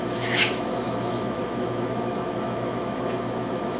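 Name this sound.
tool on can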